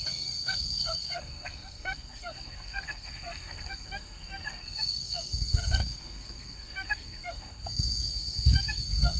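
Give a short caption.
Buttonquail's low booming call.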